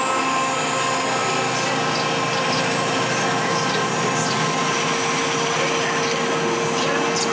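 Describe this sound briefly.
Chiltern Railways Class 68 diesel locomotive under power, drawing away with its train, while the passing coaches rumble along the track with a steady tone.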